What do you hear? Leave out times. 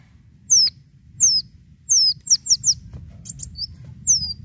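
Kolibri daun sunbird calling: quick runs of three to five high, thin, falling chirps, repeated again and again with short gaps.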